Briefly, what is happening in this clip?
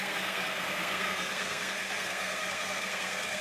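2014 Suzuki V-Strom 1000's V-twin engine idling steadily.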